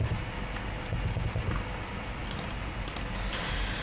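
Two short bursts of rapid clicks and soft knocks from a computer's controls, one at the start and one a little over a second in, as the document is scrolled.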